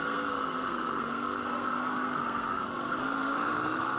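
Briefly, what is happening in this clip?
A Jawa 250/353's single-cylinder two-stroke engine running on the move, heard through a helmet-mounted camera, its pitch rising and falling with the throttle.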